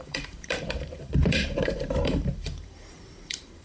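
Close-miked crunching and clicking sounds: a few sharp clicks, then a louder crackly burst about one and a half seconds in that goes on for about a second, and a last click near the end.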